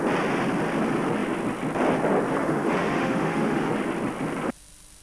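Soundtrack of a TV break bumper: a loud, even rushing rumble that cuts off suddenly about three-quarters of the way through, leaving a faint steady hum.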